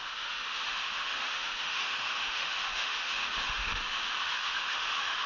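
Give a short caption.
Water running and splashing over rock in a small cascade: a steady rushing hiss that grows slowly louder.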